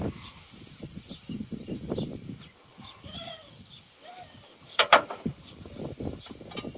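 Knocks and rustling of parts being handled in a car's engine bay as the plastic screenwash bottle is refitted, with one sharp clack about four and a half seconds in. Small birds chirp repeatedly in the background.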